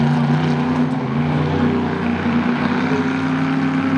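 Monster truck engine running at moderate revs, with a steady note that rises and dips a little as the truck moves at low speed.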